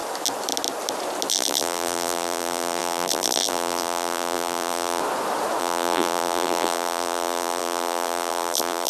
trees rubbing to each other in a wind. close up recording
Lithuania, March 2018